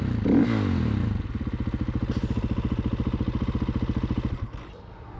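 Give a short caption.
450 dirt bike's single-cylinder four-stroke engine running just after being started.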